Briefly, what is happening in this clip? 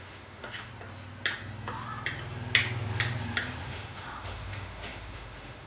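Wooden spoon stirring thick brownie batter in a stainless steel bowl, scraping around the metal.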